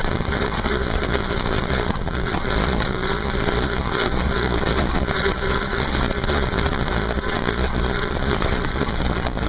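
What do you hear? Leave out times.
Sea-Doo RXT personal watercraft running flat out with its supercharged three-cylinder four-stroke at high, steady revs, its pitch dipping briefly now and then. Water spray and wind rush mix with the engine.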